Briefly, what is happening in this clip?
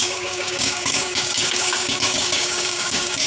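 Great Northern Little Bambino kettle popcorn machine popping corn in hot coconut oil.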